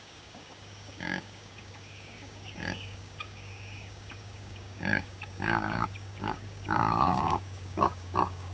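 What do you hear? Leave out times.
Chickens and guinea fowl calling.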